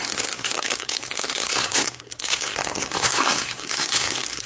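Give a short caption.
Plastic packaging, bubble wrap and clear plastic bags, crinkling and rustling as a parcel is unwrapped by hand.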